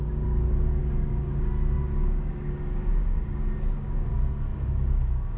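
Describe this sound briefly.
Off-road vehicle's engine running steadily as it drives a dirt trail, with a continuous low rumble.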